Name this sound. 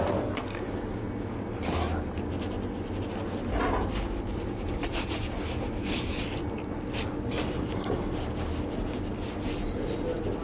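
room tone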